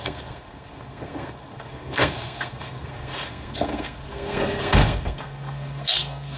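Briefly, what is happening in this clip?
Travel-trailer cabinet doors and latches being opened and shut.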